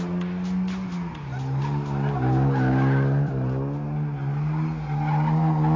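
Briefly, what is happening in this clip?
Mazda RX-7 held at high revs while doing donuts, its rear tyres spinning and skidding on the pavement.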